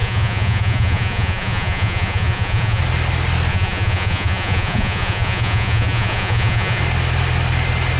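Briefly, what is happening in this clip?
Car engine idling, heard inside the cabin as a steady low hum.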